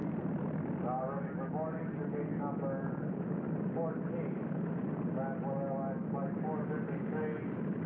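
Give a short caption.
Propeller airliner engines running steadily.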